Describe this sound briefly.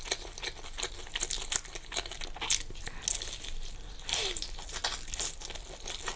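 Close-miked mouth sounds of biting and chewing saucy fried skewered meat: wet, crackly crunching and tearing with many sharp clicks, going on without a break.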